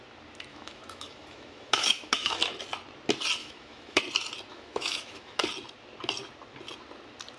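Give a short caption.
Metal spoon clinking and scraping against a plate in irregular short strokes while food is scooped up.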